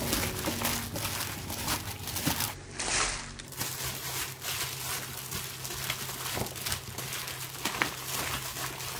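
A hand in a thin plastic glove tossing cubed radish in red pepper seasoning with small green onions in a stainless steel bowl: irregular wet squishing and crinkling of the glove, for radish kimchi.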